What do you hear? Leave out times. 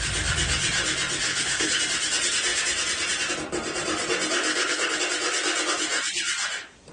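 A pastel pencil held on its side rubbing pastel onto Pastelmat paper in steady, faint scratchy strokes.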